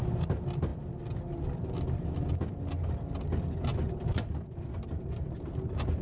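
Glider rolling on a grass airfield, heard from inside the cockpit: a steady low rumble from the wheel running over the uneven ground, with frequent knocks and rattles from the airframe and canopy.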